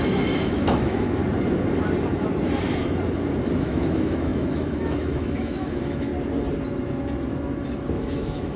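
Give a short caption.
Seoul Subway Line 2 train heard from inside the car while running: a steady rumble of wheels on rail.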